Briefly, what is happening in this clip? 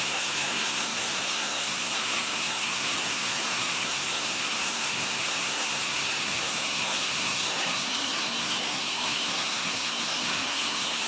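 Small forest waterfall pouring through a cleft in the boulders and splashing onto the rocks of a shallow pool: a loud, steady, even rush of water.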